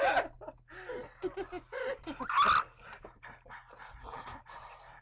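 Several people laughing and making silly wordless vocal noises, with a louder squeal about two and a half seconds in.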